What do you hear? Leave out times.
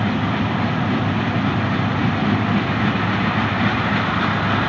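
Claas Lexion 770TT TerraTrac combine harvester working.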